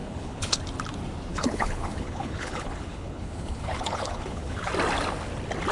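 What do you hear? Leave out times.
Feet wading through shallow seawater among rocks: a few clicks.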